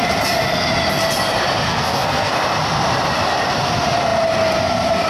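Coaches of an Indian Railways express passenger train passing close by at speed: a steady rumble and rattle of wheels on rail, with a high whine running through it.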